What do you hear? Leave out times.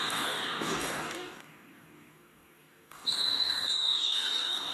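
Table tennis rallies: the celluloid ball knocked back and forth between bats and table, echoing in a large hall, with high squeaking tones through the play.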